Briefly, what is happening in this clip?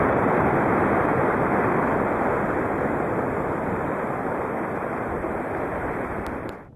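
Open-pit mine blast.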